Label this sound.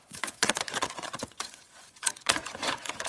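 rustling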